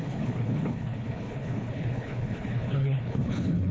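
A car's steady low rumble as it creeps forward at walking pace while being steered into a parking bay, with a man's voice briefly about three seconds in.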